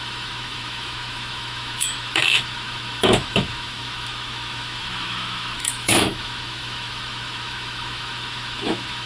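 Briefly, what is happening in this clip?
Scattered sharp clicks and taps of small steel parts and a pin punch as a Daisy Powerline 880 air rifle's trigger assembly is taken apart and its pins, spring and pieces are set down on a tabletop, about ten irregular knocks over a faint steady hum.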